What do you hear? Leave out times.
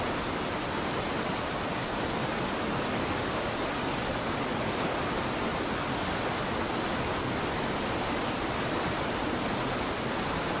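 Water pouring through the openings of a sluice weir and churning into the pool below: a loud, steady rush that does not change.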